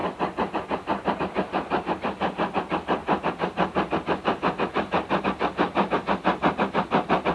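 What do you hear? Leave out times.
GWR Modified Hall 4-6-0 steam locomotive 6989 working a train, its two-cylinder exhaust beats coming in a fast, even rhythm.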